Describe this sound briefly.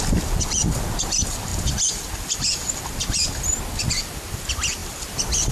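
Many short, high chirps and twitters, a few of them gliding in pitch, over low splashing and rustling from African wild dogs wading through a shallow flooded pan.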